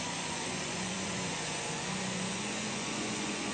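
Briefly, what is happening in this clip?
International Harvester 3688 super stock diesel pulling tractor with multiple turbochargers, running loud and steady at full power while dragging the sled, its low engine note wavering under load.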